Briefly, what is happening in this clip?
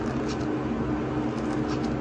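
A machine's steady hum holding one constant tone, with a few faint light clicks.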